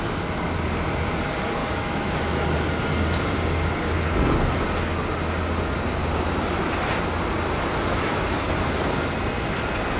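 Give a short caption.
Jet engines of a Boeing 737-800 (CFM56 turbofans) running on the airfield.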